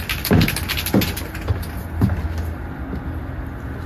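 Footsteps on wooden porch boards: a sharp knock at the start, then four heavy steps about half a second apart, fading as the walker moves away.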